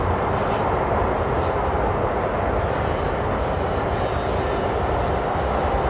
Horní Jiřetín, Czech Republic - Distant mine with grasshoppers
Overlooking the huge Zámek Jezeří brown coal (lignite mine). The sound of a desolated landscape on a warm summer day.